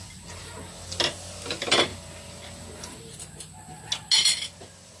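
A few short clinks and knocks of tableware, a utensil against a plate and a plastic food container, the loudest a quick clatter a little after three and a half seconds in.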